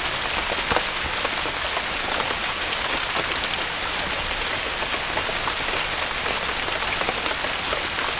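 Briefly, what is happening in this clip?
Steady rain falling on a tarp awning over the open back of an SUV, with a few faint clicks of a utensil against a skillet.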